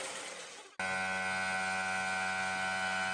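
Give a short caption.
A band saw's blade cutting through a pine board.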